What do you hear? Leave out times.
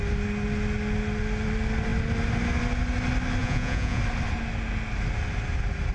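2005 Yamaha FZ1's inline-four engine through a Dan Moto aftermarket exhaust, running under way.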